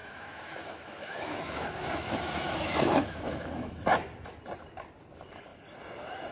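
Electric RC monster truck driving near, its motor and tyres growing louder to a peak about three seconds in. A sharp knock follows about a second later, with a few lighter clicks after it.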